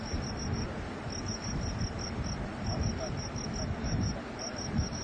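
Steady low rumble of a burning gas pipeline fireball, with a cricket chirping over it in fast, even pulses, about seven a second, in runs broken by short pauses.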